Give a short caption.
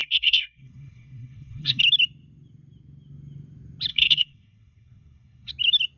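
Sooty-headed bulbul (kutilang) calling persistently.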